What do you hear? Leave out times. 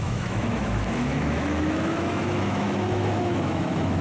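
Fire engine's diesel engine pulling past on a wet road, its tyres hissing through standing water.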